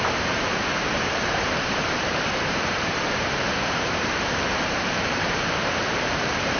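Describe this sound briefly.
Steady rush of flowing river water.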